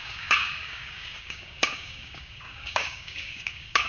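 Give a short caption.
Pickleball rally: paddles striking the hard plastic ball.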